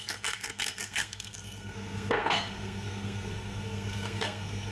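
Wooden pepper mill grinding black pepper, a rapid run of ratcheting clicks that stops a little over a second in. A sharp knock follows about two seconds in and a fainter click later, over a steady low hum.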